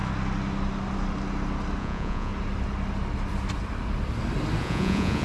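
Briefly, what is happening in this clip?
Downtown street traffic on wet roads: cars and trucks passing and idling.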